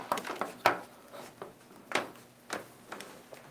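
A handful of sharp clicks and knocks from a plastic laptop-style power adapter brick and its cords being handled, plugged in at the wall and set down on a wooden desk. The loudest click comes about half a second in.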